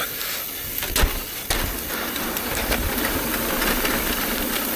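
Trek Rail electric mountain bike riding over rocky trail: tyres rumbling and the bike rattling, with sharp knocks about a second in and again half a second later as the wheels strike rocks.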